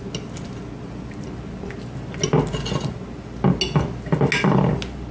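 Two metal forks clinking and scraping against a dinner plate while digging into a casserole, with a few sharp clinks from about halfway in.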